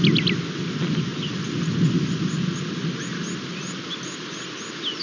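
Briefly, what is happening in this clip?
Birds chirping: two bouts of quick sweeping chirps.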